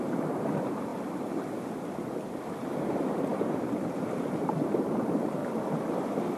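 Steady rushing of sea surf washing on a rocky shore, mixed with wind on the microphone.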